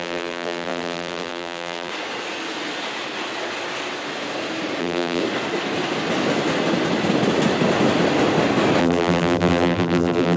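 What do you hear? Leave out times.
Freight cars of a Norfolk Southern freight train rolling steadily past at close range, their steel wheels running over the rail.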